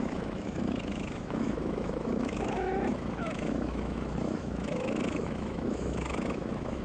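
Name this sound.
cat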